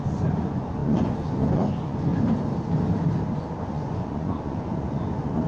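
Inside a moving bus: steady engine and road rumble, with a few knocks and rattles from the body and fittings.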